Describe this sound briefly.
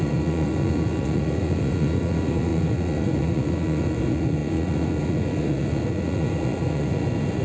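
Steady cabin noise inside an airliner in flight: the drone of the engines and rushing air, with several steady humming tones over it and no change in level.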